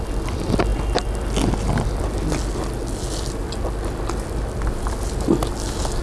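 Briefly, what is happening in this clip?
A person eating ghugni muri, spicy yellow pea curry with puffed rice, by hand: chewing and small scattered mouth and finger clicks as the mix is worked on a steel plate.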